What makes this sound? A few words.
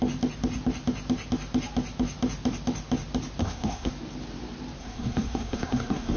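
colored pencil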